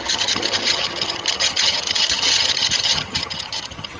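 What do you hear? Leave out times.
A car driving past.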